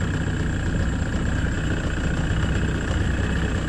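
Boat motor running steadily at an even pitch.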